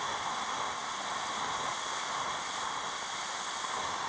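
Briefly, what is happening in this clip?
Propane hissing steadily out of a gas cylinder's bleed valve as a white spray of liquid propane, while an overfilled cylinder is being vented. Liquid rather than vapour coming out is the sign that the cylinder is completely full.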